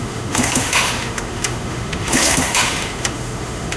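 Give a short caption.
Small single-cylinder four-stroke engine of a SYM Wolf 125 motorcycle running at idle with a fast, even ticking beat.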